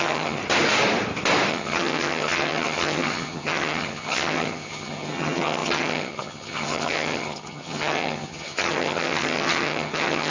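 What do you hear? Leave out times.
Large hailstones pelting down in a heavy hailstorm: a dense, irregular barrage of thuds and cracks over the hiss of heavy rain.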